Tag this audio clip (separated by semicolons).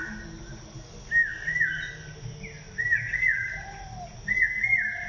jungle; chirping; forest